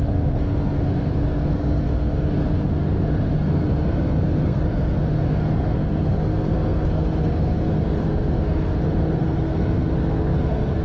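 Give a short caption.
Porsche 911 Turbo S (992) twin-turbo flat-six at full-throttle acceleration after a launch-control start, heard inside the cabin. The engine note climbs and drops with each quick upshift, the shifts coming further apart.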